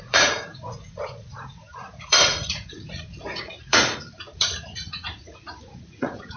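A cleaver chopping thin branches into kindling on a round wooden chopping block. There are about five sharp chops at irregular intervals, with lighter clatter of sticks between them.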